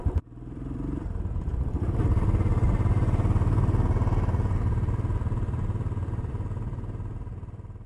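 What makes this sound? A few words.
motorcycle engine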